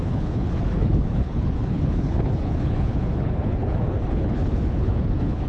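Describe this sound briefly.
Steady wind buffeting the action camera's microphone on a fast descent of a groomed ski run, a loud low rumble mixed with the hiss of snow sliding underfoot.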